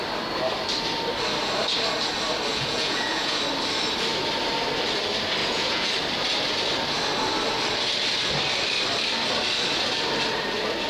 Tool Store, Szczecin, Poland
Inside the tool store.